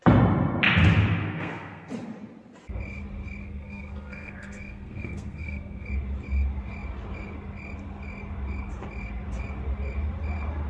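Crickets chirping in an even, repeating pulse over a low steady hum. Near the start, a sudden loud hit sounds twice and fades out over about two seconds.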